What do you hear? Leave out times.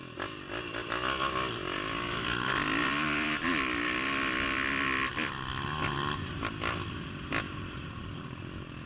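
Dirt bike engine revving up and falling back again and again as the bike is ridden over a rough stubble field, with a rushing noise over the microphone and scattered clattering knocks from the bumpy ground.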